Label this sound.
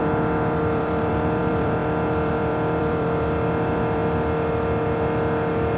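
espresso machine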